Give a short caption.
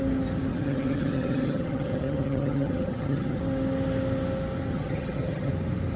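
Sumitomo hydraulic excavator working: its diesel engine runs steadily under a steady whine that drops out now and then and wavers in pitch.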